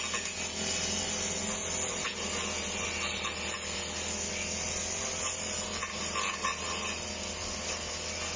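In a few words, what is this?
brush cutter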